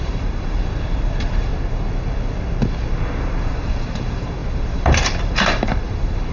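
A door opening: a few clunks and clicks, the loudest about four and a half seconds in and again near the end.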